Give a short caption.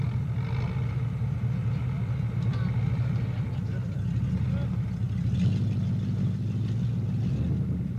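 An off-road vehicle's engine running steadily at low revs, with spectators' voices over it.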